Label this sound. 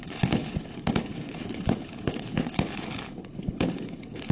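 fireworks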